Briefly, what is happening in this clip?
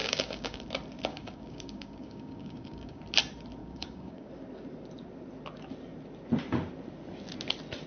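Crunching and cracking of stale toasted bread gone rock hard, bitten and chewed up close in irregular crackly snaps.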